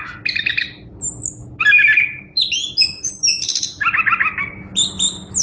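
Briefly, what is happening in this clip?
Chestnut-capped thrush (anis kembang) singing a continuous, rapid stream of varied high chirps, whistles and trills.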